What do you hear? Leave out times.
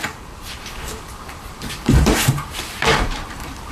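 Bengal cats batting, clawing and biting at tape stuck to a cardboard box. Their paws knock against the cardboard.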